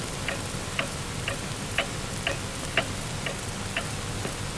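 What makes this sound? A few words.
clock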